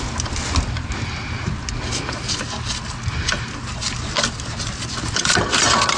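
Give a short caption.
Scattered clicks, taps and light rattles of a hand tool and parts being handled in a car's engine bay.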